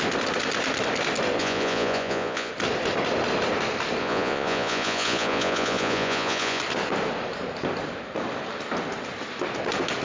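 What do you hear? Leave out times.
Paintball markers firing rapid strings of shots, several guns at once.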